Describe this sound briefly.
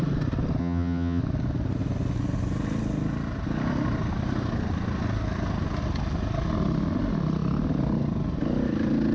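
A 350 cc dirt bike's engine running under constantly changing throttle while riding rough single track, heard from on the bike, its pitch rising and falling with the terrain.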